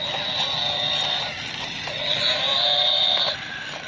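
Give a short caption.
Battery-operated walking toy cow's small motor and plastic gears whirring with a steady high whine and a creaky, ratcheting churn as it walks.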